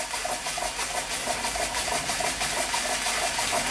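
Weeden No. 38 toy steam engine running under steam: an even, quick rhythm of steam beats from its single working cylinder, with a hiss.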